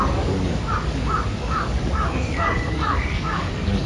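A bird calling outdoors: a quick run of short, repeated cries, about two to three a second, that stops about three and a half seconds in.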